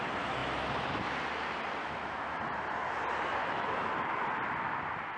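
Steady rush of wind and road noise on a camera moving along a street, with no distinct engine note.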